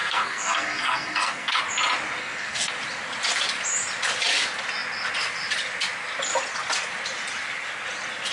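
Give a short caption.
Water running steadily. Birds chirp over it.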